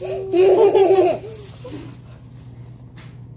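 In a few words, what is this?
child laughter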